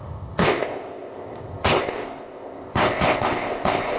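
CZ Shadow 2 pistol firing seven shots: two single shots about a second apart, then a quick string of five, each a sharp crack with a short echoing tail.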